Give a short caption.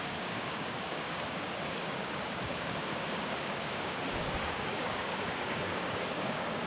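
A rocky stream running fast over boulders: a steady, even rush of water.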